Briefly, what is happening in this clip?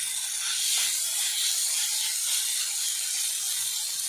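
A metal spatula scraping and stirring drumstick thoran around a metal pan, with small clicks against the pan, over a steady sizzle as the mix fries dry, its water cooked off.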